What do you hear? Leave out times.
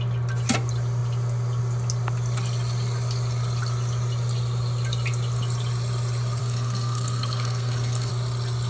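Water dripping from a leaking fitting under a toilet tank.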